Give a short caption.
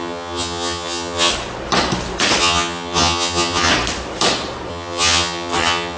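Fresh corn husks being torn and peeled off the cob by hand.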